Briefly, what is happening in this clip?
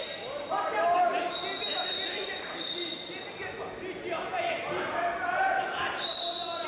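Shouting voices echoing in a large sports hall.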